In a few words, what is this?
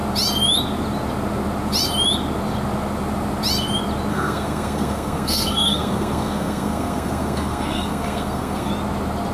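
greenfinch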